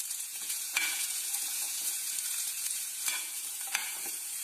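Shallots, garlic and curry leaves sizzling in hot oil in a metal pan while being stirred, a utensil scraping and knocking against the pan. The sizzle is a steady hiss, broken by a few sharp knocks, the loudest about a second in.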